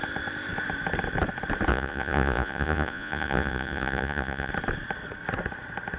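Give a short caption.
Dirt bike engine running under way, heard from the rider's helmet camera.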